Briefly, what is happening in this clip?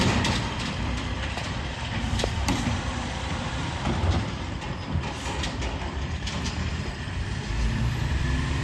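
Diesel garbage truck engine running and revving up and back down a few times as its hydraulic packer compacts a load of yard waste.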